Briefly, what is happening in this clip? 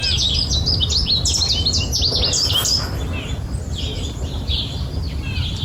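Songbirds singing.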